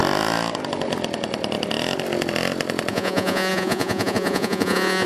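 Small two-stroke moped engine running close by, revving up and down: the pitch dips and climbs about half a second in and rises again near the end.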